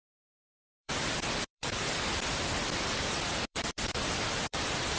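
Hiss of white-noise static that starts about a second in and cuts out and back in abruptly several times.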